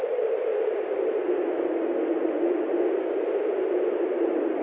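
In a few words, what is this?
noise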